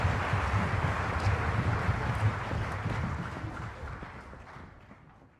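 Theatre audience applauding, fading out gradually and gone to silence near the end.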